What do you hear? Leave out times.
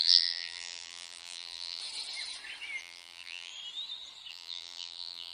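Small birds chirping and singing.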